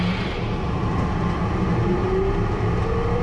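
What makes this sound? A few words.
aircraft engine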